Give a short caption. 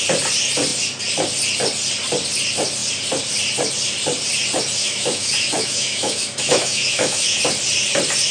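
Red modular hexapod robot walking.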